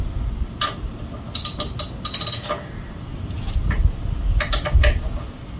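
Scattered light clicks and ticks in small irregular groups as the Kawasaki Vulcan VN900's front wheel and disc brake, with freshly changed pads, are turned and handled by hand, with a duller knock about four and a half seconds in.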